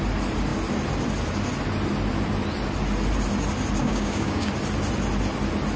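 Pencil shading on drawing paper, a soft steady scratching of graphite strokes, with a light tap about four seconds in.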